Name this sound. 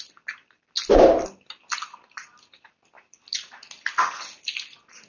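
hand mixing food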